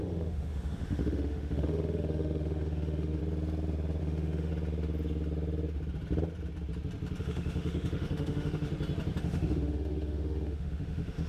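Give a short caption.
Kawasaki Ninja 250 FI parallel-twin engine idling steadily and crawling along in stop-and-go traffic, with other motorcycles' engines running close by.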